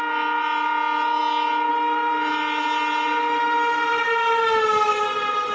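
Indian Railways electric locomotive sounding its horn in one long continuous chord as the express approaches at speed. About three-quarters of the way through, the pitch drops as the locomotive passes, and the rumble of wheels on rail rises under it.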